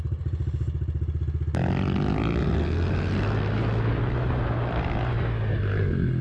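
Honda CRF110 pit bike's small single-cylinder four-stroke engine idling with an even beat, then about a second in it turns suddenly louder and fuller as the bike is ridden under throttle, with wind and ground noise mixed in.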